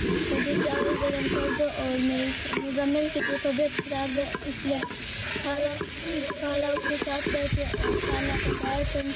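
A steel ladle stirs and scrapes an onion-and-ghee masala frying in an aluminium pot. There is a steady sizzle, and the ladle clicks and grinds against the pot's metal sides again and again.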